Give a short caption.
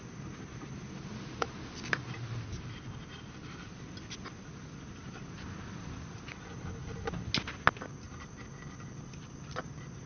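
Razor-blade scraper working stuck old gasket material off the motorcycle's clutch cover: scattered light scrapes and clicks.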